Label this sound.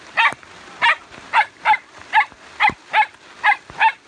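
dog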